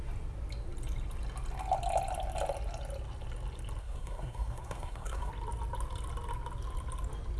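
Lychee and lemon smoothie poured from a blender jar into a drinking glass, splashing as the glass fills, starting about a second in. A steady low hum runs underneath.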